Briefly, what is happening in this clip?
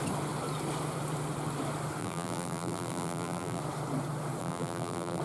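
A fishing boat's outboard motor running steadily at low speed, with water and wind noise over it. The sound starts suddenly a moment in.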